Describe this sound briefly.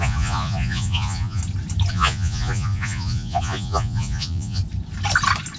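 Water dripping and splashing at an ice-fishing hole as a hooked whitefish is brought up to it and lifted out.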